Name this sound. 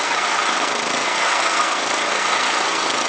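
generator engine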